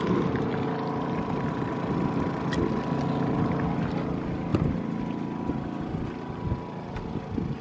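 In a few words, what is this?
boat hull water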